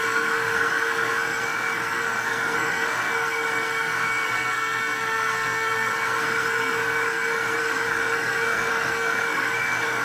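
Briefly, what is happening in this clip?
Tensilkut I tensile-sample milling machine running, its motor-driven cutter head machining an aluminum strip as the sample template is pushed back and forth across it: a steady whine that dips briefly a few times.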